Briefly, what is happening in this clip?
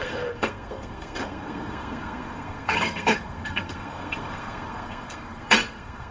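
Small metal scrap pieces and fittings clinking and knocking as they are sorted through by hand in a box.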